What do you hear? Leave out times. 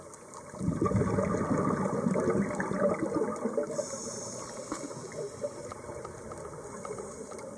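Scuba diver's exhaled breath bubbling out of a regulator underwater.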